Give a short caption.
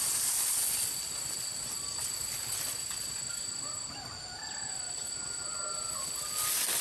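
Rural outdoor ambience.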